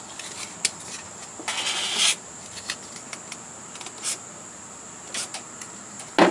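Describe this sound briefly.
A paintbrush working on a sketchbook page.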